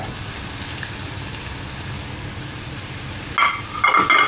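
Onions and ground beef frying in oil in a pan, with a faint steady sizzle. About three and a half seconds in, a wooden spoon starts scraping and knocking in the pan as the mince is stirred and broken up.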